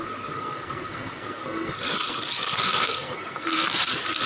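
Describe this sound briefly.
Clear plastic wrapping crinkling and rustling as it is handled on a cloth handbag, in three uneven bursts.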